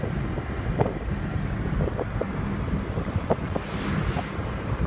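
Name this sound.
wind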